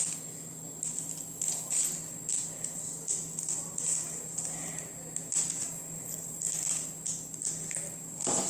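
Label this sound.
Rubik's cube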